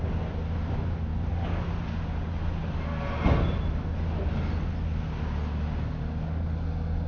berlin: maybachufer - the city, the country & me: demolition of a warehouse
demolition of a warehouse, excavator with grab breaks up parts of the building
the city, the country & me: march 2, 2016
Berlin, Germany